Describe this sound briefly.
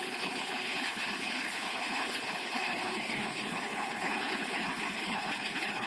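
Heavy diesel forestry machinery working under load: first a wheeled feller buncher running as its head grips and cuts a tree.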